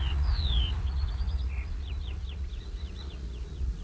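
Songbirds singing: a few clear downward-slurred whistles in the first second, then quick runs of short high chirps, over a low steady rumble.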